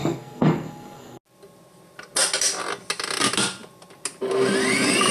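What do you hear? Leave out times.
Kenwood Major Titanium stand mixer being set up and started.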